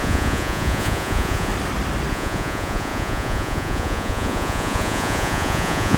Fumer Crée Une Dépendance Irréversible
wld, world listening day